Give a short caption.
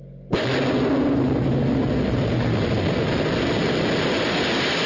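Rocket motors of a rocket sled carrying an ejection-seat test cockpit down the rail track, firing with a steady rushing noise.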